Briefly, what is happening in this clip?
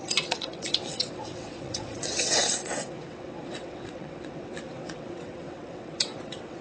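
Close-up eating sounds: scattered sharp clicks of chopsticks and a spoon against a ceramic bowl, with chewing and the crunch of green mango. A steady background hum runs underneath.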